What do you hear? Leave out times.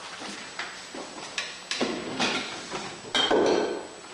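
A string of knocks and clatters of objects being handled.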